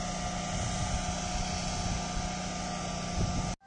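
Steady mechanical hum of the motor drive raising a tilt-over antenna tower, with wind on the microphone; it cuts off suddenly near the end.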